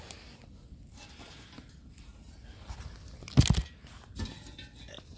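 Handling noise from a phone held close to the microphone: low rustling and rubbing, with a loud knock about three seconds in and a smaller one about a second later.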